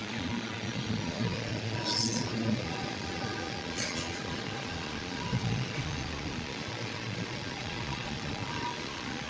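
Steady low rumbling restaurant background noise. Two brief hissing sounds come about two and four seconds in, and the sound cuts out for an instant near the end.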